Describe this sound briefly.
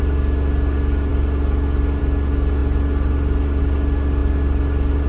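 Miele W1 front-loading washing machine spinning steadily at high speed, a loud even hum and whine from the drum and motor with no pauses.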